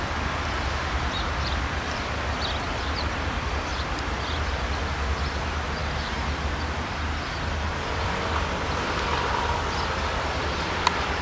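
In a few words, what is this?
aircraft engine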